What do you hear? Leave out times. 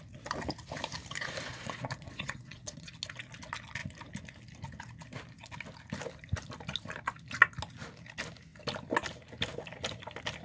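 A bulldog-type dog eating a wet mash from a plastic bowl: fast, irregular smacking, slurping and licking that goes on without a break.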